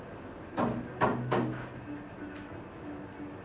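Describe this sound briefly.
Double bass played percussively.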